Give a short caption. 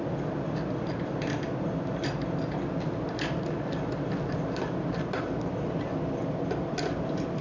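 Scattered, irregular light metallic clicks and ticks as a screwdriver works the screws of a door latch catch (strike plate) and the plate shifts against the frame, over a steady low hum.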